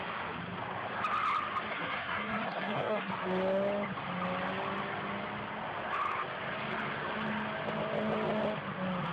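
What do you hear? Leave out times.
Cars drifting: engines revving hard.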